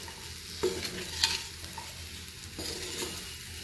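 Chicken fried rice sizzling in a hot pan as it is stirred, with a few short clicks of the stirring utensil against the pan.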